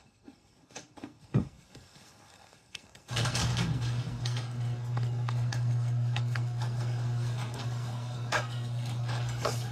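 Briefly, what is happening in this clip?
A few scattered clicks and knocks of handling.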